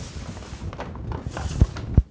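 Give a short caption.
Scattered knocks and clicks of slime-ingredient containers being picked up, moved around and set down on a table.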